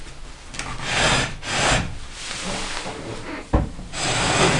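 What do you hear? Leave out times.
Wooden fusuma sliding doors being slid open along their tracks: two long rubbing slides.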